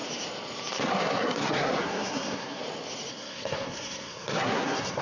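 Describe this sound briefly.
Aerial firework shells bursting one after another.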